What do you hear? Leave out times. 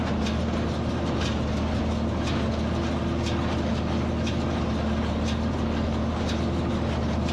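Tractor engine running steadily at working speed while a small square hay baler runs behind it.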